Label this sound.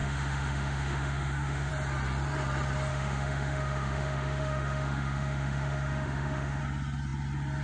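diesel engine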